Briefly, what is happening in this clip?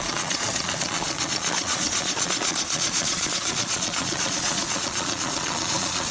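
Several vintage live-steam toy engines, a Carette and Schoenner vertical-boiler engines, running together: a steady, rapid, even ticking of their pistons and cranks under a hiss of escaping steam.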